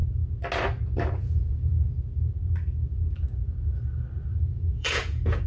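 Sharp clicks of a plastic ink-pad case and sponge applicators being handled and set down on a tabletop: a pair about a second in and a louder pair near the end, over a low steady hum.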